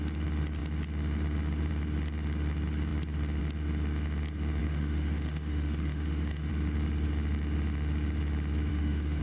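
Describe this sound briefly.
Cessna 172's piston engine and propeller running steadily, a constant drone heard inside the small cabin.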